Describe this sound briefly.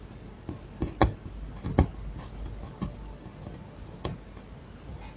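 Light, scattered clicks and taps of small parts being handled on a workbench, about eight in all.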